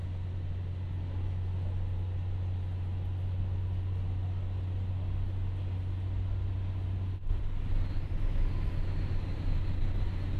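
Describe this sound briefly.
Ibara Railway IRT355 diesel railcar under way, heard from inside the passenger cabin: a steady low engine drone over wheel and rail noise.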